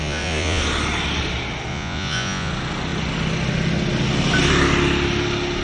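Motor scooters riding past on a street, their small engines humming; the sound swells twice, loudest about four and a half seconds in as one passes close by.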